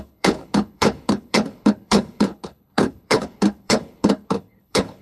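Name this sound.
hammer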